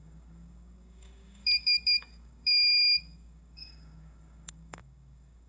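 Solaris infrared barrier receiver column's buzzer, entering alignment mode: three quick high beeps, then one longer beep that marks cell one, the bottom beam. A faint single beep comes just before and another just after, and two light clicks follow near the end.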